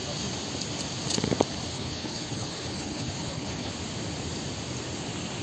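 Steady background hiss of outdoor ambience, with a brief faint sound about a second in.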